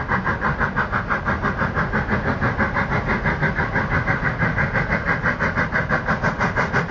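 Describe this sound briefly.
Steam exhaust beats of the RSH 0-6-0 tank engine 7684 "Meaford No. 2" working hard up the 1-in-19 bank, a steady rhythmic chuffing that grows louder as the locomotive approaches.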